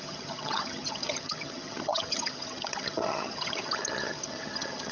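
Kayak paddle strokes in calm water: faint dips and swishes of the blade with water dripping off it, and scattered small clicks.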